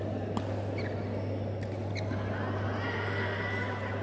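Badminton hall din: a steady low hum under a dense background of hall noise, with a few sharp clicks of rackets striking shuttlecocks in the first two seconds and a high drawn-out squeak, like a court shoe on the mat, in the last second.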